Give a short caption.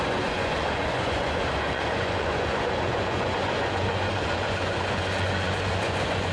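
Freight train cars rolling past: a steady rumble and clatter of steel wheels on the rails.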